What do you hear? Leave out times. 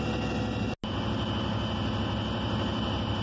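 Flatbed tow truck's engine running steadily, heard from inside the cab, with a faint high whine that shifts in pitch a few times.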